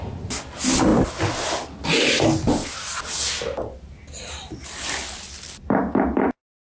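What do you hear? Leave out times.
Packaging being handled at close range: a padded fabric bag, plastic wrap and a boxed accessory rubbed, shifted and set down. It comes as irregular rustles, scuffs and crinkles with a few soft thumps.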